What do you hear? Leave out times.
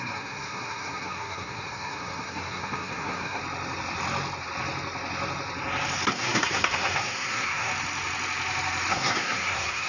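JCB 3DX backhoe loader's diesel engine running while the backhoe arm digs.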